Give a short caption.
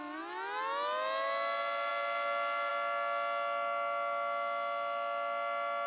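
Federal Signal 2T22A dual-tone outdoor warning siren sounding the attack signal.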